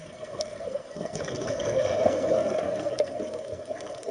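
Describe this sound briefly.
Scuba diver breathing through a regulator underwater, heard through the camera housing. The gurgling bubbles of four long exhalations alternate with quieter hissing inhalations.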